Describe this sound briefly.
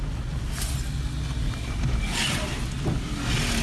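A car driving over a rough unpaved dirt road, heard from inside the cabin: a steady low rumble of engine and tyres.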